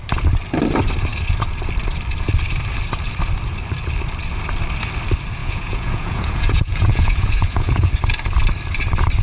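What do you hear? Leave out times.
Downhill mountain bike rattling and clattering over a rough gravel trail at speed, with a constant low rumble of wind buffeting the helmet camera's microphone.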